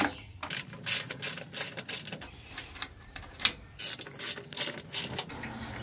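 Hand ratchet with a 12 mm socket clicking in quick, irregular runs as it backs out the bolts of a plastic underbody protective cover. The clicking stops shortly before the end.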